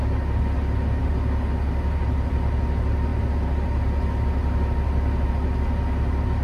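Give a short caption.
Peterbilt 379 big-rig diesel engine running steadily, heard from inside the cab as the truck moves slowly.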